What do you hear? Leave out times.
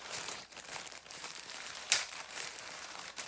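Packaging crinkling and rustling as a folded shirt is unwrapped by hand.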